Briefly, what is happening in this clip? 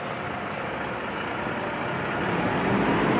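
Volvo FM 370 refuse truck's diesel engine running.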